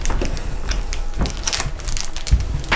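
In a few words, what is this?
foil wrapper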